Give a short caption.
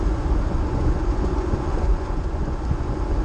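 A car driving steadily at road speed on a paved highway: a constant low rumble of engine and tyres, with a faint tone that drifts slightly in pitch.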